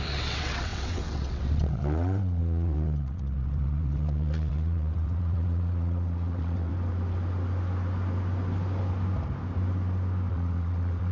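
Honda CR-Z Mugen RZ's engine heard from inside the cabin: a rushing road noise at first, then the revs rise and fall once about two seconds in, and the engine settles into a steady low drone while driving.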